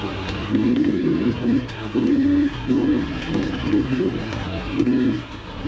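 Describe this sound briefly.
GasGas EX250 two-stroke dirt bike engine under a rider's constantly changing throttle.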